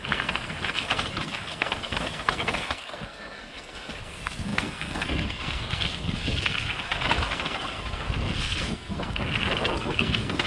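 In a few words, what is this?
wind noise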